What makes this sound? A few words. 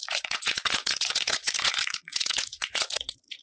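candy wrapper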